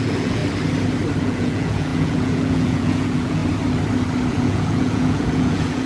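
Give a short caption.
Steady low mechanical hum with a droning tone.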